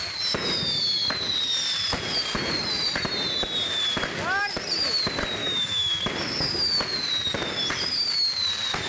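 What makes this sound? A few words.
fireworks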